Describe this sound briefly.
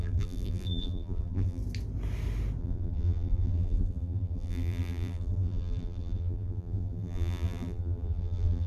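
Traction elevator car travelling in its shaft: a steady low rumble.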